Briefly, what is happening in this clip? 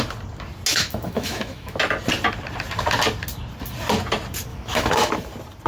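Husqvarna lawn mower's small single-cylinder OHV engine running cold and rough: a low hum broken by irregular pops and sputters. The sputtering is typical of its slow-acting auto choke, which is still holding the choke closed during warm-up.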